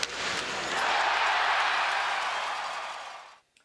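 A loud rushing noise that swells about a second in, then fades away shortly before the end, with a single click just after the start.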